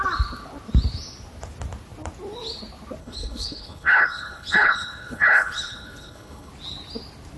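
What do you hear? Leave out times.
A crow cawing in runs.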